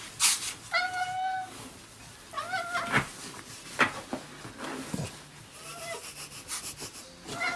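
Maine coon cat meowing three times: a long, level meow about a second in, a rising one near three seconds and a short one near six seconds. Sharp rustles and bumps from the cat being handled in the crib bedding fall between the meows.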